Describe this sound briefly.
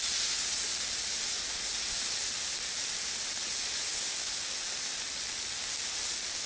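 Raw beef steak sizzling in a hot, oiled cast iron pan.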